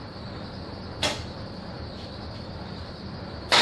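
Two short, sharp clicks of 3D-printed plastic body panels being pressed shut on a model car, a fainter one about a second in and a louder one near the end.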